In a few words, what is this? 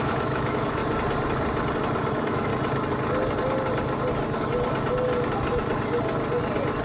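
crossing bell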